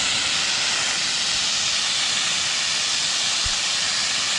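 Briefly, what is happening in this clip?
Water jetting from a yard spigot opened full blast on a newly laid water main, a steady rush of high-pressure flow.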